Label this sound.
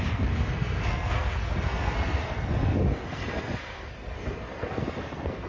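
wind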